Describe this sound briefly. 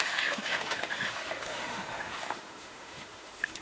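Rice and boiling water being stirred with a long metal ladle in a large metal cooking pot, sloshing and gurgling, with occasional light knocks.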